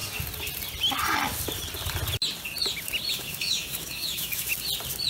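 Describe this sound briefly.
A crowd of newly hatched ducklings peeping.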